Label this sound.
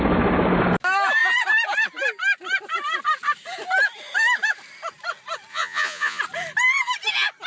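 laughter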